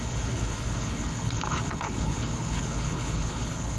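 A spatula stirring raw chicken pieces into a pan of gravy, with a few sharp taps of the spatula on the pan about two seconds in. Underneath is a steady low hum and a constant high-pitched cricket drone.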